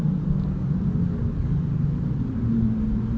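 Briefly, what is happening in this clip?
Steady drone of an engine running, its pitch wavering slowly up and down over a low rumble.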